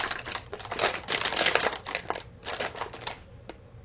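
Makeup brushes and cosmetics being rummaged through by hand: irregular clicking, light clattering and rustling, busiest in the first couple of seconds, with a single sharp click near the end.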